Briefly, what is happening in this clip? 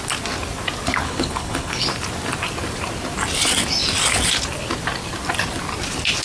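Close-miked eating sounds: chewing and biting on mouthfuls of rice and spicy shrimp, with many scattered sharp clicks and smacks.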